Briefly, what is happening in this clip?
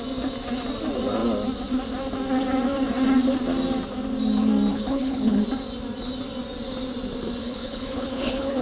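Many bees buzzing close to the microphone inside a hollow tree trunk: a steady drone with the pitch wavering as individual bees fly near and away. The bees are trapped in the trunk and trying to get out.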